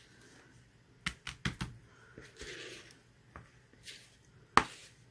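Silicone spatula scraping and tapping against the rim of a plastic mixing bowl as thick soap batter is scraped out into a mould: a quick run of four light clicks, a soft scrape, then two loud sharp taps near the end.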